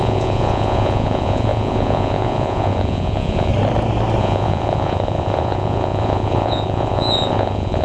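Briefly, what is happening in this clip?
Motor scooter engine running steadily at low riding speed, a continuous low hum.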